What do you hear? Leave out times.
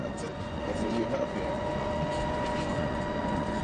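Small electric vehicle driving, heard from inside the cab.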